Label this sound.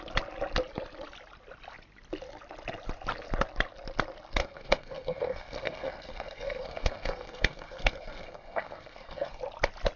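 water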